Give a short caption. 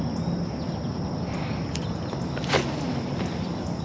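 Evening chorus of crickets and other insects, a steady high trilling, with occasional bird chirps.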